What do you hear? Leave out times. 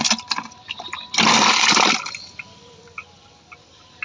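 Water splashing and dripping in a plastic bucket as a caught fish is handled over it.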